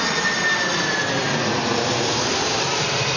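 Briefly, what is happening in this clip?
Boeing 747 airliner passing low directly overhead on final approach to landing: loud, steady noise of its four jet engines, with a high whine that slides slowly down in pitch as it goes over.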